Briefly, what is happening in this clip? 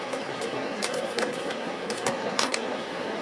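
Clicks and knocks of plastic 120mm case fans being handled and set on a graphics card's heatsink.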